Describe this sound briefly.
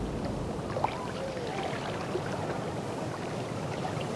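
Evening lakeside ambience: a low steady wash of water and open-air background.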